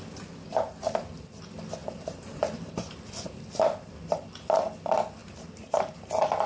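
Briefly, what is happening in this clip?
A cat licking out an empty paper ice-cream tub: irregular taps and knocks as its tongue and head bump the tub.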